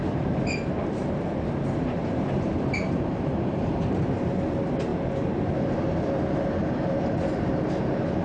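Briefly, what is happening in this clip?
Tram running on its rails, heard from inside the car: a steady rumble of wheels and running gear.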